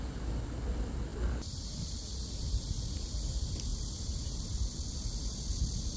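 Wind noise rumbling on the microphone outdoors. About one and a half seconds in, a steady high-pitched drone of insects comes in and holds.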